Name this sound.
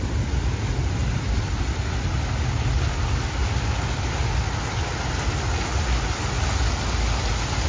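fountain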